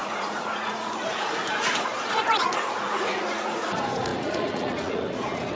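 Background chatter of many voices in a large indoor hall, with no clear voice standing out.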